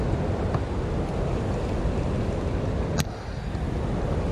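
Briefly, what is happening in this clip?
Steady rush of fast, churning river water in a dam's tailwater, with wind noise on the microphone. A few short, sharp clicks sound at irregular intervals over it.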